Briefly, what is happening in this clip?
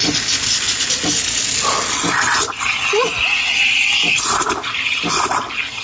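Calphalon espresso machine's steam wand hissing steadily as it steams milk in a stainless-steel pitcher.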